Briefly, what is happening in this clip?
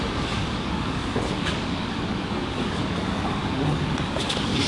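Grappling on a mat: gi fabric rustling and bodies shifting, with a few short knocks.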